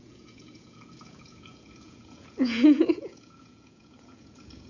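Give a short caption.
Brewed coffee trickling from a cloth coffee strainer into a thermos flask, a faint steady dribble with a thin steady tone.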